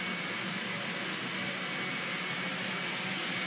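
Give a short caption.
Three Osterizer kitchen blenders running together on the 'whip' setting, a steady motor whine, whipping water-and-coolant-additive mixtures into foam.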